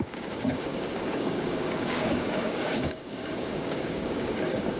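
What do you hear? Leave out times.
Snow-covered wooden poles knocking and scraping as they are lifted off a stacked-log wall, with a steady rustle and a few sharp knocks spread through.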